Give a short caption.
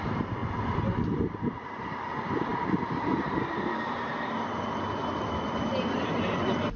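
CAF Urbos 3 tram of the West Midlands Metro pulling into a street stop, its motors whining steadily over the rumble of the wheels on the rails, loudest as it passes close.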